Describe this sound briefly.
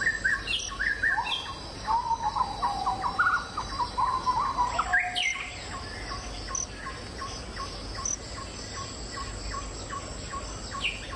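Wild birds singing.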